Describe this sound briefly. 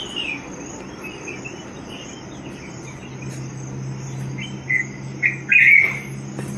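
Birds calling over a steady high drone of insects such as crickets.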